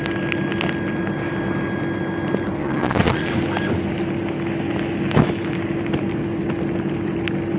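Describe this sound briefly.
A steady low hum over a constant hiss.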